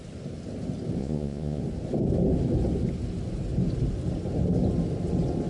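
Muffled, low rumble of a thunderstorm ambience on the soundtrack, starting abruptly and swelling, with a louder roll about two seconds in.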